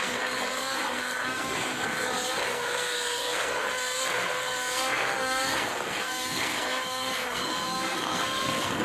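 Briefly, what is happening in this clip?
Next-D Rave ENV 90 nitro RC helicopter's two-stroke glow engine running at high revs in 3D aerobatic flight, its pitch rising and falling with the manoeuvres.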